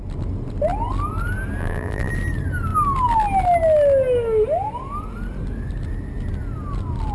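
Police car siren wailing in slow sweeps: it rises in pitch, falls slowly, then rises and starts to fall again, over the low rumble of a car on the move.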